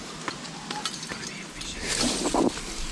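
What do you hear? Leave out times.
Footsteps crunching through dry leaf litter and sticks on a bush track, with scattered sharp snaps of twigs underfoot.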